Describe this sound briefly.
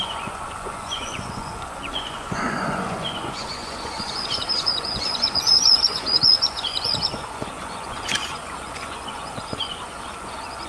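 Outdoor natural ambience filled with wild birds.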